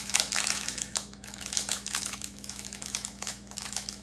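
Foil wrapper of a Prizm football trading-card pack crinkling and crackling in irregular bursts as it is handled and opened.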